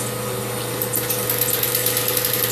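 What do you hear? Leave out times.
Desktop laser printer running as it feeds and prints a sheet.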